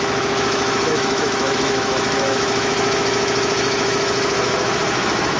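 Electric piston air compressor running steadily, with a steady hum and a fast, even pumping rhythm.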